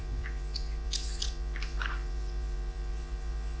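Steady electrical mains hum with its even overtones, picked up by the recording chain, with a few faint small clicks over it.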